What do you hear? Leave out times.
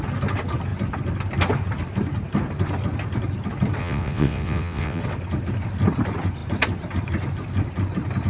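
Boat engine running steadily at idle, a low hum, with scattered short clicks and knocks.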